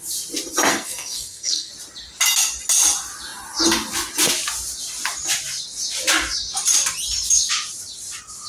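Irregular metallic clinks and knocks of steel parts on a hydraulic press being handled and set against a stainless steel shaft, the sharpest knock a little over two and a half seconds in.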